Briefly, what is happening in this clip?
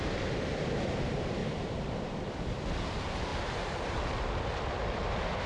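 Rough sea surf breaking steadily on a pebble beach, the waves crashing and their foam washing up over the stones, with wind buffeting the microphone.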